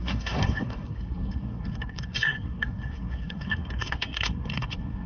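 Light metallic clicks and clinks of a steel Romex cable connector and its locknut knocking against the fan motor's metal electrical box as they are worked by hand to start the thread. The clicks come at irregular intervals and bunch up in the second half.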